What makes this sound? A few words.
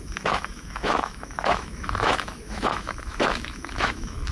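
footsteps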